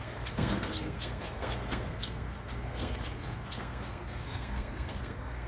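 Whitetail fawns feeding from milk bottles held in a wooden rack: irregular sharp clicks and smacks, several a second, over a steady low hum.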